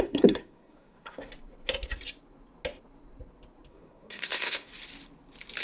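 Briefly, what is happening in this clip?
Chopsticks clicking against a nonstick frying pan as an egg roll is turned, over a steady hum. After a cut, lettuce leaves crinkle.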